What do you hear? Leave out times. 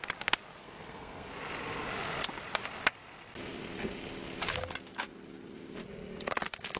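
A car tyre rolling slowly over toys and soft objects and crushing them, one after another: plastic bowling pins, soft moulded shapes, toy fruit. Repeated sharp cracks and crunches sound over a steady low hum from the car, and the sound changes suddenly several times.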